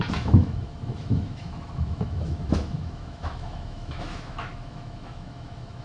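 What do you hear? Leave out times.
Irregular soft thumps and knocks of kittens running, pouncing and batting toys about on the floor, over a steady low hum.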